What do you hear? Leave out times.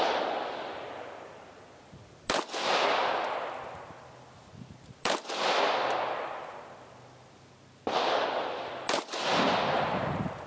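Walther P1 9mm semi-automatic pistol fired in slow aimed fire.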